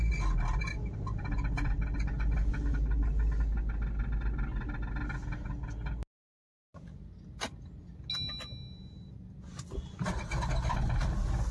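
Suzuki Baleno engine running with a rapid rattle from the exhaust silencer vibrating under the body. The mechanic traces it to the silencer touching a strip, which he says was pushed against it when the car struck a pothole. The sound cuts out briefly about five and a half seconds in and comes back quieter, with a click and a short high beep, before the rattle grows louder again near the end.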